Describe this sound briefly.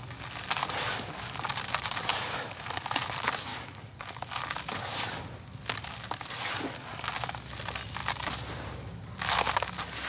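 Lumps of dry, crumbly brown dirt crushed by hand, with gritty crunching and loose grains falling into the tub.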